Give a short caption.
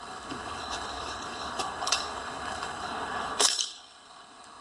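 Suppressed .22 LR shots from a dedicated short-barreled rifle with a 4.5-inch barrel and a homemade stainless mono-core suppressor, firing bulk-box ammunition that stays subsonic from the short barrel.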